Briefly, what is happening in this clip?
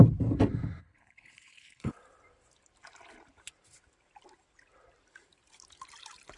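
A paddle dipping and pulling through calm lake water beside a small boat.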